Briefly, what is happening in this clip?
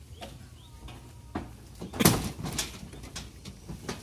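Several short knocks and thumps.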